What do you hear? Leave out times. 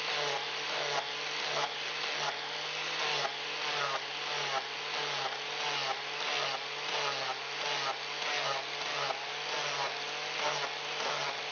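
Angle grinder with a sanding disc running steadily against a wooden knife handle.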